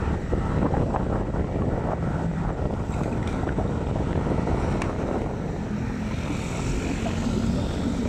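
Motorcycle engine running steadily while riding, with wind on the microphone and road noise.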